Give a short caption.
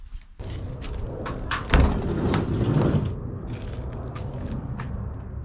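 A car door shutting with a loud thump, over the steady low rumble of a car engine running.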